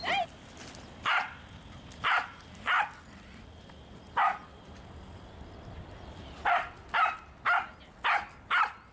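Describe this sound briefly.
A dog barking.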